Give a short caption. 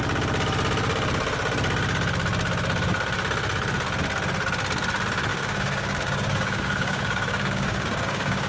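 Kubota walking tractor's single-cylinder diesel engine running steadily under load as the tractor hauls a loaded rice trailer through a muddy paddy.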